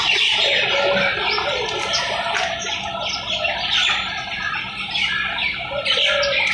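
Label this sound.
bird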